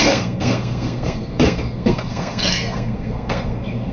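Kitchen work clatter over a steady low hum: a brief rustle at the start, then one sharp knock on a hard surface about one and a half seconds in, with a couple of lighter knocks after it.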